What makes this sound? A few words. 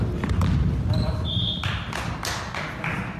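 basketball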